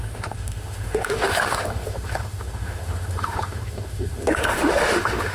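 Water sloshing and splashing as a person wades neck-deep through a muddy river, with two louder surges of splashing, one about half a second in and a stronger one near four and a half seconds in.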